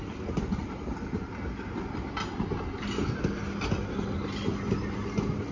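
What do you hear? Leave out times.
Vintage subway cars rolling past on open track, wheels clacking over the rail joints in scattered clicks over a steady rumble.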